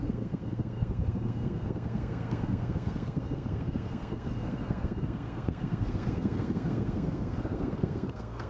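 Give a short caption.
Wind buffeting the microphone over waves washing along the shore, with a low steady hum from a passing boat's engine.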